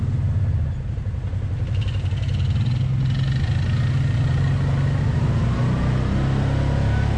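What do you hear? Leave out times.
Side-by-side off-road vehicle's engine running while driving along a dirt track, the revs rising and falling with a low steady drone.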